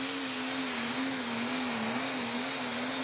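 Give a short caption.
Valtra Pro Stock pulling tractor's turbocharged diesel engine running flat out under load as it drags the weight-transfer sled.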